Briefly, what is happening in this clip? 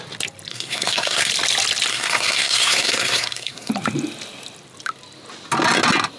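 Water trickling and splashing in short, irregular spells.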